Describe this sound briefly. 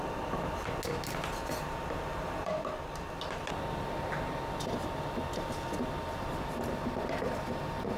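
Cured resin print being scraped off a resin 3D printer's build plate over a plastic tub: irregular scrapes, clicks and knocks.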